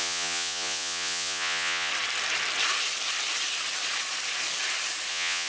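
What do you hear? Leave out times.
Chilli and turmeric paste in water sizzling hard in hot mustard oil in a metal kadai.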